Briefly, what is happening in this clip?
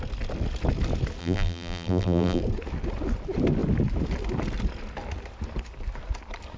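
Mountain bike rolling fast down a rocky, rooty dirt singletrack: tyres rumbling and crunching over rock and roots, with the bike rattling and knocking on each bump and a steady low rumble of wind on the microphone. The knocks come in heavier clusters as the bike crosses rougher patches.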